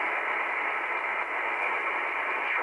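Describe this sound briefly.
Icom IC-R8500 communications receiver tuned in upper sideband across the 13 MHz utility signals, giving steady static hiss.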